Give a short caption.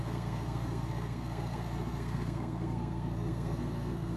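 Air-cooled engine of a Vermeer 630 stump grinder running steadily at an even speed.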